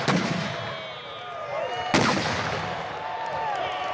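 Fireworks going off: a sharp bang just after the start and one big bang about two seconds in, each followed by a rumbling tail. After the big bang the crowd's voices rise in gliding whoops.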